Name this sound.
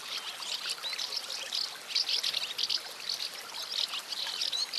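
water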